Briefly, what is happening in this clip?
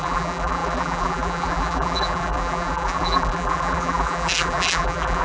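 Hyundai Rotem HRCS2 electric train approaching: a faint steady rumble with a hum that slowly grows louder as it nears.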